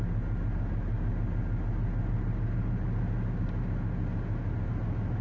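Tugboat's diesel engines running steadily under way, a deep even drone heard on deck, with a steady hiss of wake water and wind above it.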